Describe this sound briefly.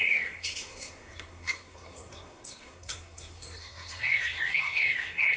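A songbird singing.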